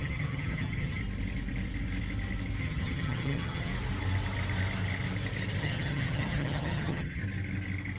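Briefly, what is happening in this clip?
1970 Chevrolet Chevelle's V8 running at a steady idle, heard at the exhaust with a deep, even rumble.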